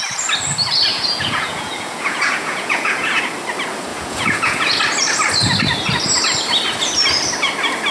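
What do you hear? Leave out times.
Dusk chorus of several wild birds singing and calling over one another.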